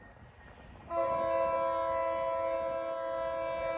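Air horn of an MBTA GP40MC diesel locomotive leading a commuter train, sounding one long, steady chord of several notes that starts abruptly about a second in.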